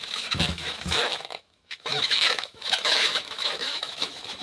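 Long latex twisting balloons rubbing and squeaking against each other and against hands as they are twisted together and handled. There is a brief silent break about one and a half seconds in.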